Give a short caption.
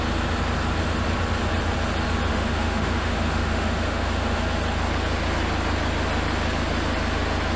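Kubota L4701 tractor's diesel engine running steadily as its front loader raises a full oil drum on pallet forks.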